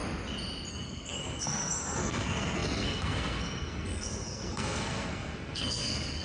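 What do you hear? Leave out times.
Basketball being bounced and dribbled on a hardwood gym floor, with frequent short, high squeaks from players' sneakers on the court.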